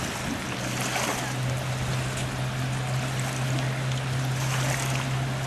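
Boat engine idling with a steady low hum, over the wash of water and wind.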